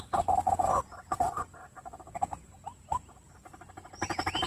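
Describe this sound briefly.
White-breasted waterhen calls played to lure the bird.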